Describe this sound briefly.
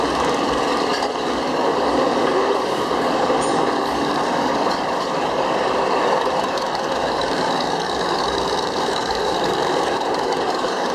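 Northwest Model 6 cable shovel's Murphy diesel engine running steadily under load, with the rattle of its mechanical drive, as the shovel digs and swings.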